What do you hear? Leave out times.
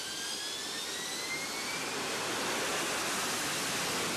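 AV-8B Harrier II jet engine whining steadily at low power.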